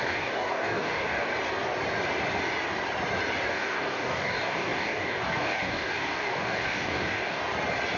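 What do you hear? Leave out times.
EP1 electric locomotive and a long passenger train running past at close range.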